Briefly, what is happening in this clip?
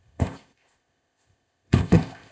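9mm handgun being fired one shot at a time at an unhurried, uneven pace.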